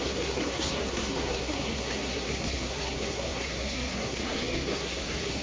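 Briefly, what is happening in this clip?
Engine of a six-wheel military cargo truck running steadily at low speed.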